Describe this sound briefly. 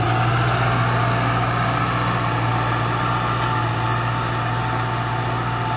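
Massey Ferguson 4275 tractor's four-cylinder diesel engine running under load as it pulls a disc harrow through the soil. A steady drone that grows fainter as the tractor moves away.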